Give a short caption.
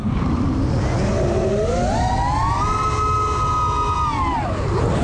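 The four brushless DYS SE motors of a 5-inch FPV racing quadcopter whining as heard from its onboard GoPro Session 5, the pitch following the throttle.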